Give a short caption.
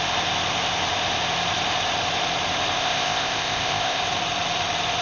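Rover P6's V8 engine idling steadily, with a steady whine above the idle, while the twin SU carburettors' mixture screw is turned. The engine is still running somewhat lean.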